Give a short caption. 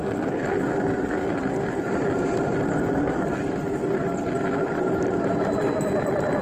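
Skateboard wheels rolling on rough, cracked asphalt, giving a continuous rumble with a faint hum that slowly grows louder.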